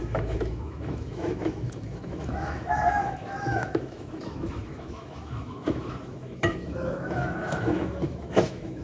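A rooster crows about two and a half seconds in and a chicken clucks later on. Scattered sharp clicks and knocks come from a hand working a speedometer cable behind a scooter's plastic front panel, the loudest near the end.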